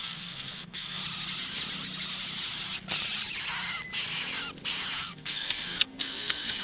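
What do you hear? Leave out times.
Coucal chicks begging in the nest.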